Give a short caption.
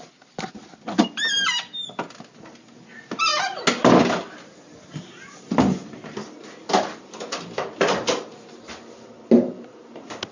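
Handling and footstep noise from a handheld camera being carried through a house.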